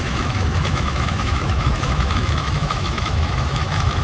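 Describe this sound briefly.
Florida East Coast Railway rail train, flatcars of rail with a yellow rail-handling power car, passing with its engine running steadily under a low rumble, and a faint steady high whine over it.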